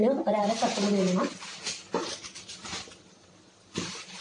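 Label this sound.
voice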